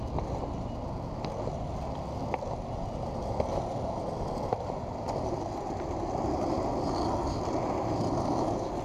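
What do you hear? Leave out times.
Globe Big Blazer cruiser skateboard rolling on city pavement.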